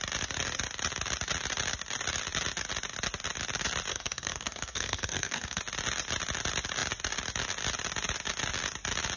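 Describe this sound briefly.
Ground fountain firework spraying sparks.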